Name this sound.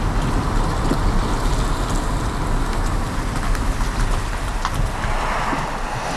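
car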